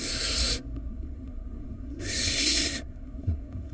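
Barn owl nestlings giving two harsh, hissing calls, each just under a second long: one right at the start and another about two seconds later.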